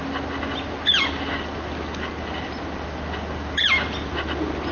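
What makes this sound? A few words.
bird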